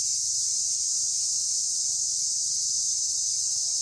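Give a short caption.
Steady high-pitched insect chorus shrilling without a break.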